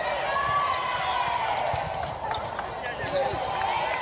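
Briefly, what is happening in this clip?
Volleyball rally: the ball is struck and bounces a few times, sharp single hits, while players and spectators call out and chatter.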